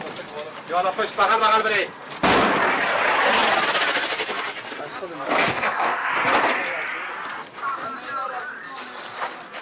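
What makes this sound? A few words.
gunfire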